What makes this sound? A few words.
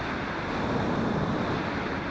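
wind noise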